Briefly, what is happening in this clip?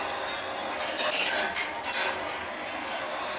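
Rolling-ball marble machine of brass wire: glass marbles rolling along the wire rails and clinking against the metal and each other in irregular sharp clicks, some in quick clusters, with a light ringing after the strikes.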